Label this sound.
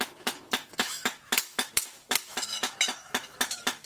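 hammer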